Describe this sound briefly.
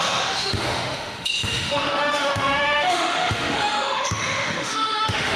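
Basketball game on a hardwood gym floor.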